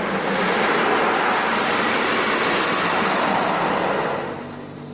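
Car-wash water jets spraying hard on the car's windshield and body, heard from inside the cabin as a steady rushing noise that dies down about four seconds in.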